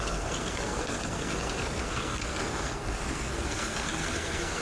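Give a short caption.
HO scale Krokodil model electric locomotive running on the layout track: a steady whir of its motor with hiss and scattered clicks of wheels on rail.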